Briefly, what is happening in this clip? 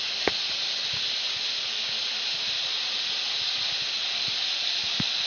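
Steady background hiss, the recording's room tone, with a couple of faint short ticks.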